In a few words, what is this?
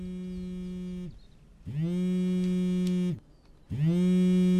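phone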